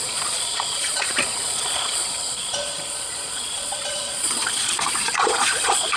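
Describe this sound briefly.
Insects chirping steadily in a high, even chorus, with a regular repeated chirp, over the trickle of a small shallow stream.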